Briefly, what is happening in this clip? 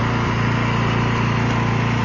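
Pressure washer's small gas engine running steadily.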